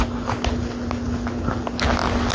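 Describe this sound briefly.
Plastic snap clips of a remote control's case popping loose as a thin plastic wedge is worked along the seam: a string of sharp clicks and snaps at irregular intervals.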